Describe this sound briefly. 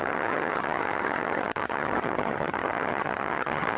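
Skis hissing and scraping over groomed hardpack snow during a downhill run, mixed with wind rushing over the helmet camera's microphone, swelling and easing with the turns.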